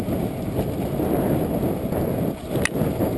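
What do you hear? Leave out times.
Wind buffeting the microphone of a camera mounted on a moving bicycle's handlebar, a steady low rumble mixed with tyre noise on asphalt.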